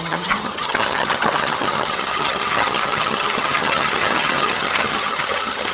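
Electric drive motor of a wheelchair trike attachment whining steadily under way, the whine coming in about half a second in. Under it, the tyre crackles and crunches over gravel and fallen leaves.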